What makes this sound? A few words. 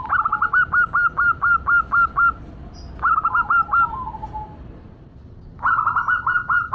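dove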